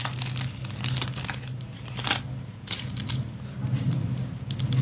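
Plastic blister packs of metal jig lures crinkling and crackling as they are handled and laid out side by side, in irregular bursts of rustle.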